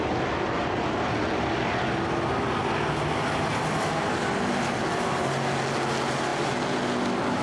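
Several dirt-track race cars' engines running as the cars circle the track, a steady, loud blend of engine notes whose pitches shift as the cars speed up and slow.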